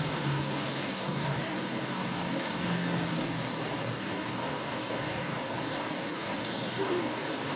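Sambal and sauce sizzling steadily in a hot frying pan as dark sauce is poured in from a bottle, with a sharp click near the end.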